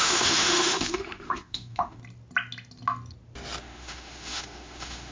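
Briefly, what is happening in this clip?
Bathroom sink tap running in three separate bursts as a razor is rinsed under the stream.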